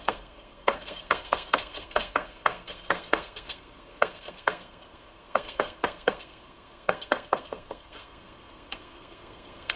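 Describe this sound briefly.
Nakiri knife chopping rolled shiso leaves on a plastic cutting board.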